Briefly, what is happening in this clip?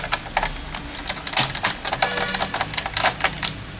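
Precision screwdriver backing out the screws in the plastic base of a Dell Inspiron 15R laptop: an irregular run of small clicks and ticks.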